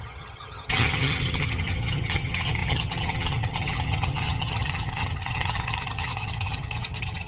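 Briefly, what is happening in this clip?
A click.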